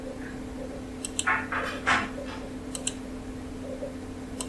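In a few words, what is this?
computer mouse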